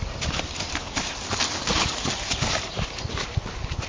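Quick footfalls of a person running and a schnauzer trotting beside her on lead over dry, gravelly grass, a rapid patter of steps. The steps are loudest in the middle, as the pair pass close by.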